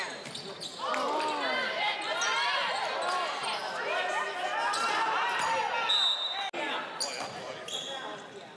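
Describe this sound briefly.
Basketball game sounds on a gym court: the ball bouncing on the hardwood floor, with players and spectators shouting, echoing in a large hall.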